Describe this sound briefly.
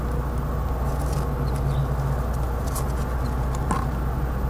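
House finch fledglings shifting about on the wooden floor of a nest box, giving a handful of light, scattered scratches and taps over a steady low hum.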